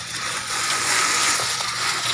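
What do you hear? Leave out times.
Close-up rustling and crinkling of banana leaves and grass strips as leaf-wrapped parcels are tied shut, with small clicks.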